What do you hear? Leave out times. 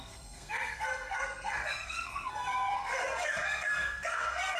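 A Belgian Malinois barking and whining in quick repeated calls.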